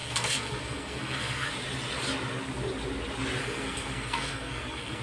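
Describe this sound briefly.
Pork intestines sizzling in hot oil in a metal wok.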